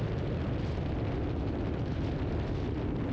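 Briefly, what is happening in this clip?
Steady wind rush buffeting an action-camera microphone on a motorcycle riding at highway speed, with the bike's engine and road noise as a low drone underneath.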